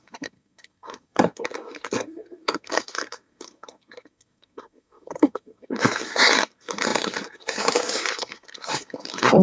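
Thin plastic mailer bag crinkling as it is cut with scissors and pulled open. Scattered crackles come first, then a denser rustle over the last few seconds.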